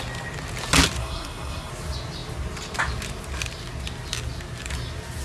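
A box of gouache paint tubes being handled: one sharp click about half a second in, then a few faint ticks and taps.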